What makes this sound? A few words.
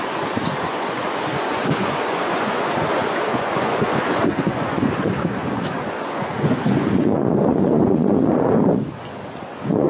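wind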